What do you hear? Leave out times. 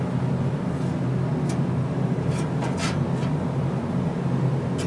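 Steady low drone of a pellet fire burning in a SilverFire Scout stove under a sheet-metal box oven, with a few sharp metallic clicks.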